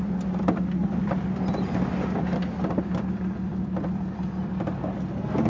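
Jeep engine running with a steady low drone as the vehicle crawls down a rough, rocky off-road trail, with scattered knocks and rattles from the rough ground and the vehicle.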